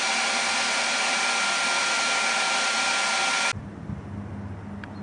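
Heat gun running: a steady rushing blow of air with a thin whine, cutting off abruptly about three and a half seconds in, leaving a low steady hum.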